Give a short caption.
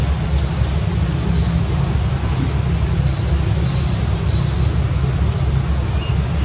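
Outdoor ambience.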